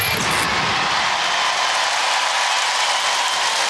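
Large studio audience cheering and applauding, starting suddenly and holding steady, with a brief low rumble in the first second.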